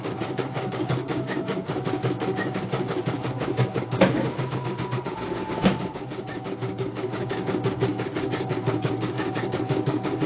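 CNY portable computerized embroidery machine stitching a design: a quick, even rhythm of needle strokes over the steady hum of its motor, with two sharper clicks about three and a half and five and a half seconds in.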